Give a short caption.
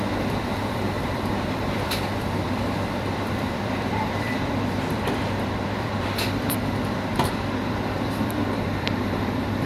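Electric commuter train running at speed, heard from inside the car: a steady rumble of wheels on rail with a constant low hum, and a few sharp clicks scattered through.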